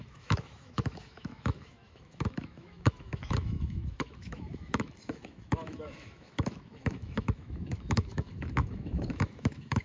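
Basketballs being dribbled on a brick-paved outdoor court: quick, uneven bounces, sometimes two balls at once, with no pause.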